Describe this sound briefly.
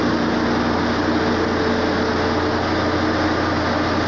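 Engine of a Wood-Mizer LT15 portable band sawmill running steadily at speed.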